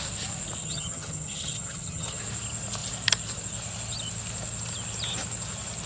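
Eels and small fish flapping and rustling in a plastic basket and a fishing net as the catch is picked out by hand, with one sharp knock about three seconds in.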